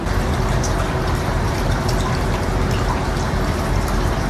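Hot-spring water pouring into an open-air bath: a steady trickling and splashing with many small drips.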